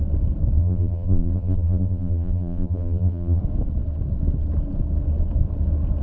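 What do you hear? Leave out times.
Wind buffeting the microphone of a bicycle-mounted camera while riding, a steady low rumble with tyre noise from the road surface.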